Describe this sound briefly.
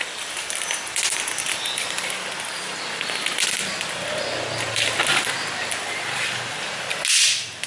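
Dry sticks and twigs cracking and snapping at irregular intervals.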